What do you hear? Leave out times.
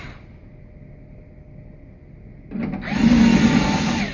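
Hitachi cordless screwdriver with a Phillips bit driving screws into a sheet-metal casing, running in three short bursts.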